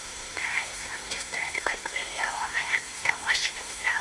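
A person whispering softly, a run of short phrases starting about half a second in.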